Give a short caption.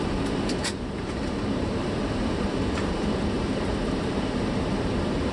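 Steady flight-deck noise of a Boeing 757-300 in flight: airflow and engine noise with a constant low hum.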